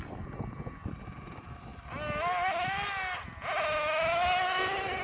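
Nitro engine of a Thunder Tiger Sledge Hammer S50 RC monster truck, a high-pitched buzzing at full throttle: quieter at first, then revving hard with the pitch rising and falling, a short lift-off just past the middle, and a second long run at high revs.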